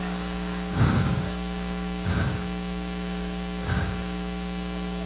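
Steady electrical mains hum from the sound system, with three faint short bursts of laughter spread through the pause after a joke.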